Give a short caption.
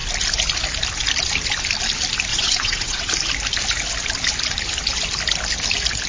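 Forest stream flowing and trickling, a steady splashing hiss full of fine droplet ticks.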